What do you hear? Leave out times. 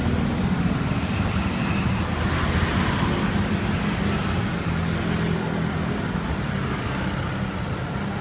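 Busy city street traffic: vehicle engines running steadily at an intersection, with cars and motor scooters passing.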